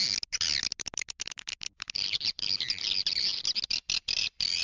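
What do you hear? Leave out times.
Recorded swiftlet calling sound, the lure played at a swiftlet house to draw the birds in: a dense, continuous, high-pitched twittering chorus of many swiftlets.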